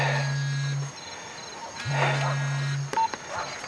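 A person snoring in bed: two snores, each a low buzz about a second long, about two seconds apart.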